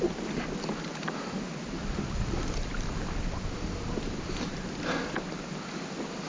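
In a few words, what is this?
wind noise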